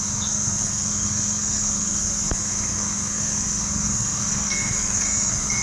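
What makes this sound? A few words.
chime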